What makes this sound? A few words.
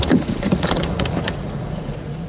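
power window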